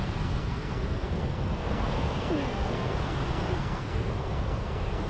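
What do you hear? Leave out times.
Waterfall, its falling water making a steady, unbroken rush of noise.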